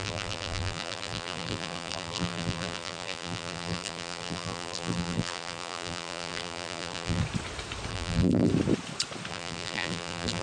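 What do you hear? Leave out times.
Eating sounds: crunchy chewing of fresh shredded vegetable salad, with wind buffeting the microphone in low gusts.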